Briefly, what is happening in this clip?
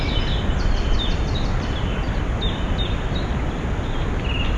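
Small birds singing and chirping in woodland over a steady background hiss.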